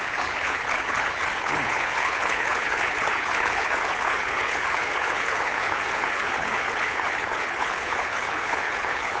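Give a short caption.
Large audience of several hundred applauding steadily after a speech ends, breaking out all at once.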